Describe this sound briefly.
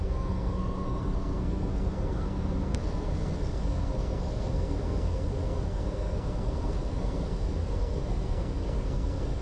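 Running noise of a moving MRT Line 3 train heard from inside a car: a steady, loud rumble of the wheels on the track, with a whine that glides up and down in pitch now and then.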